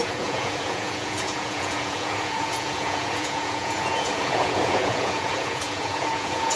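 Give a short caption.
Running noise of a moving passenger train heard from the vestibule between two coaches: a steady rumble with clattering and rattling from the gangway between the coaches.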